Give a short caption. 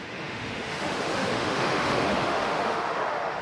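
Sea waves breaking and washing on a shingle beach.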